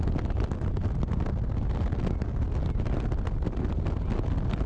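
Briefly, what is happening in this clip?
Wind buffeting the microphone of a camera mounted on a motorcycle at road speed, mixed with the bike's running noise. It makes a steady, loud, low rumble that does not change.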